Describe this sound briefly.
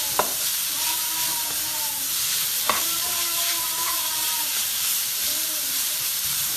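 Meat sizzling in a hot pan as it is stir-fried, a steady frying hiss with occasional sharp clinks of the utensil against the pan.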